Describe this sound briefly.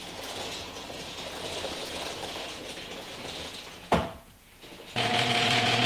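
Chain-operated ceiling backdrop roller reeling up a roll of seamless paper.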